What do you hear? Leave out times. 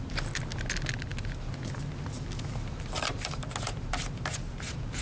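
Irregular small clicks and ticks of a spinning reel and rod being handled.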